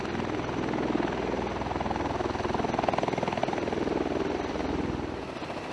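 V-22 Osprey tiltrotor's proprotors and engines running, a rapid, even rotor beat over a steady rush. The deepest part of the sound drops away near the end.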